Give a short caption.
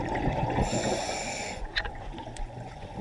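Scuba diver breathing through a regulator underwater.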